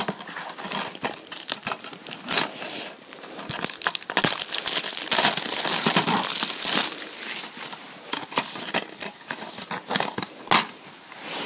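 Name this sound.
plastic wrap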